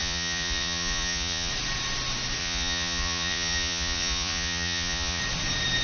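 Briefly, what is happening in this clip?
Basic oxygen furnace (steelmaking converter) roaring steadily as flames pour from its mouth, a loud even rumble with a thin steady high whine over it.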